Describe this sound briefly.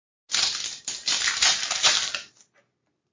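Foil wrapper of a trading-card pack crinkling as it is handled and opened, in three bursts that each cut off sharply into silence.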